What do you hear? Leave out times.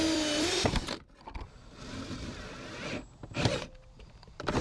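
Milwaukee cordless drill with a half-inch twist bit boring through the plastic glove box wall.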